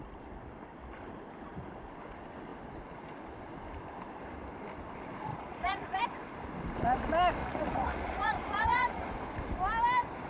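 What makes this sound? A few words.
river rapids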